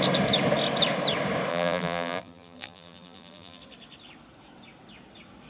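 Rumbling running noise of a train rolling away along the track, mixed with bird chirps, which cuts off abruptly about two and a half seconds in. After that there is a quiet outdoor background with faint bird chirps and a single sharp click.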